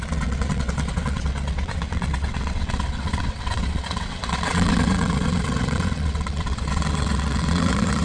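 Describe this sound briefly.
Car engines running close by, several in turn, the low rumble swelling and dropping as they rev and pass.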